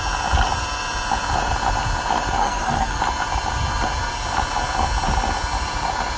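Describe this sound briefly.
Daiso toy mini washing machine's small motor running steadily, spinning and churning a soju-and-beer mix in its plastic tub to blend somaek.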